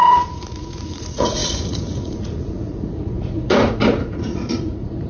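A metal spatula strikes and scrapes a metal kadai as fried soya chunks are tipped out, and the pan rings briefly after the first loud clang. About three and a half seconds in come two sharp clatters as the chunks land in a perforated metal colander.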